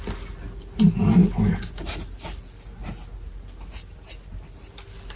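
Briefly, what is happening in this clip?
A paintbrush scrubbing and dabbing oil paint onto a canvas panel.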